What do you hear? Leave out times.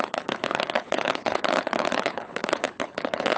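Aerial fireworks bursting in rapid volleys of crackling pops and bangs.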